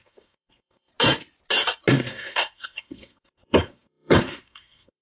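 A metal spoon clinking and scraping against a stainless steel mixing bowl as a soft mixture is stirred, about six separate irregular clinks.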